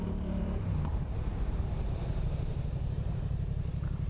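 Yamaha XSR 700's parallel-twin engine under way, pulling at steady revs, then dropping to lower, pulsing revs about a second in.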